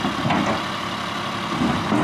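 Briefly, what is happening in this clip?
1999 Crane Carrier garbage truck idling steadily while parked, with several short hisses of air release scattered through.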